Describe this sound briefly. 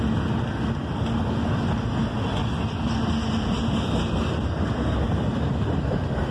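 Double-stack intermodal well cars rolling past: a steady rumble of steel wheels on rail, with a faint low hum that comes and goes. Wind buffets the microphone.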